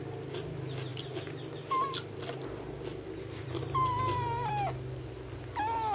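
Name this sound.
cat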